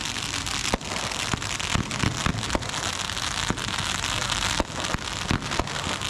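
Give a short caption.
Consumer fireworks going off overhead: a continuous dense crackle with frequent sharp bangs of bursting shells throughout.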